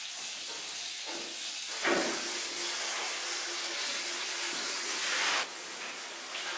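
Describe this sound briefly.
Tap water running steadily into a sink.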